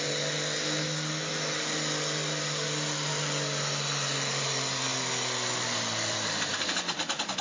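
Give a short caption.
Diesel pro stock pulling tractor running flat out under heavy load as it drags a weight-transfer sled.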